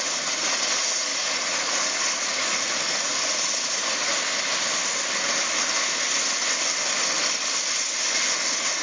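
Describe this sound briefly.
Eurocopter EC135 air-ambulance helicopter running on the pad before lift-off, its twin turbine engines and rotor making a loud, steady rushing whine that holds even throughout.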